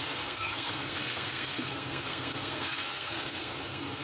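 Whole chicken sizzling in a wok of hot oil and water, a steady hiss that swells briefly about three seconds in, with a single short knock about half a second in.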